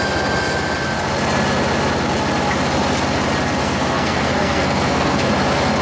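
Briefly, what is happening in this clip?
Wirtgen WR 2400 cold recycler's diesel engine running hard while its milling rotor grinds up the asphalt road surface: a loud, steady mechanical din with a low engine hum under a dense grinding hiss.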